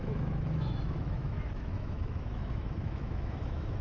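Steady street traffic noise from a slow-moving jam of cars, pickups and motorbikes, with a low engine hum that stops about a second in.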